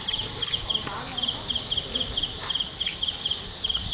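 A cricket chirping steadily in short double pulses, about three to four chirps a second, with a few sharp clicks among them.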